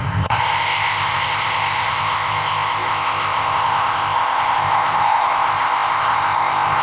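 Steady hiss with a low electrical hum. After a cut about half a second in, the hiss turns brighter, with a faint steady high whine.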